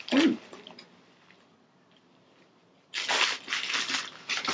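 Packaging crinkling and rustling as unboxed items are handled, starting about two and a half seconds in after a short lull.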